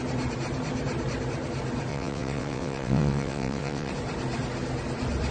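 Derwent burnishing pencil rubbed over coloured pencil on paper in small circular strokes: a soft, steady scratching over a low steady hum, with one brief bump about halfway through.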